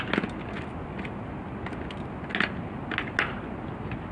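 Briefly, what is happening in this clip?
Plastic cooler box being packed with ice.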